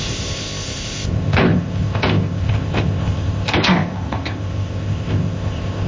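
A few sharp metallic clanks from hardware under a semi-trailer being worked by hand, over a steady low hum of an idling truck.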